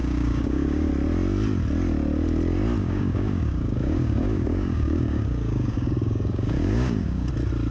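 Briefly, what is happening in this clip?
Husqvarna enduro dirt bike engine, close up from the handlebars, revving as the bike climbs a rocky trail, its pitch rising and falling with the throttle.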